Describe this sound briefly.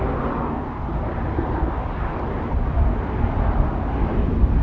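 Audi S3 Cabriolet's turbocharged four-cylinder engine running at speed, heard from a distance over a steady rumble, swelling and easing a few times.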